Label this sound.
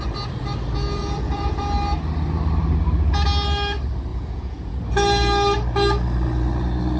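truck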